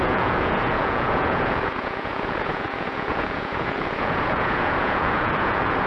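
Wind rushing over the onboard camera of an electric E-flite Air Tractor RC plane in flight, with the brushless motor and propeller making a faint steady tone underneath. The rush eases for a couple of seconds midway.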